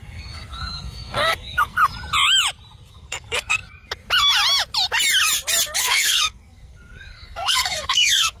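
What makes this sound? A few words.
parakeet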